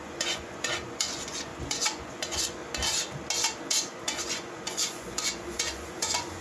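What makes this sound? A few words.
cooking utensil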